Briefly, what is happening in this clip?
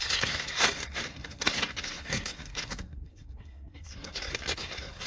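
Crinkly plastic snack bag of Doritos Dinamita sticks rustling and crackling as it is handled.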